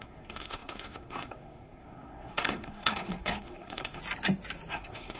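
Metal serving spoon clinking and scraping against a heavy pot as curried crab is dished out, in scattered sharp clicks that come thicker about two and a half seconds in and again near the end.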